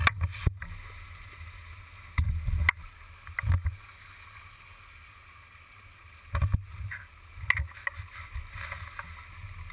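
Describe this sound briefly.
Water rushing and splashing around a stand-up paddle and race board, heard from a camera on the paddle shaft.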